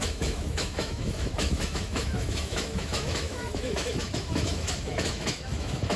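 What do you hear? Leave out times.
Passenger train running at speed, its carriage wheels clattering over the rail joints in a quick, steady stream of clicks over a continuous low rumble, heard from an open carriage window.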